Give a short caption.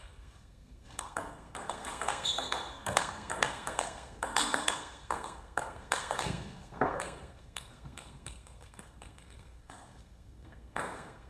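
Table tennis rally.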